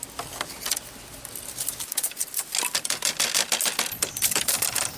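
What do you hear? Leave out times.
Wooden sticks and branches clattering, knocking and rustling as they are handled and lashed onto a stick frame.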